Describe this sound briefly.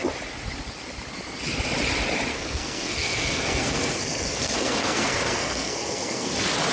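Sea waves washing onto a pebble beach.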